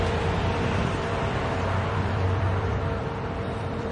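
Steady mechanical hum with a strong low drone and a fainter steady higher tone, unchanging throughout.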